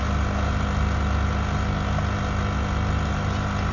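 Quick Mill Rubino E61 espresso machine's pump running with a steady hum while the shot extracts through the flow-control group head.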